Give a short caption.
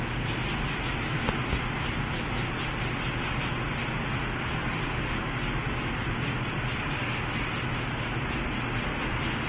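Paintbrush rubbing back and forth on a plastered wall in quick, even strokes, over a steady hiss.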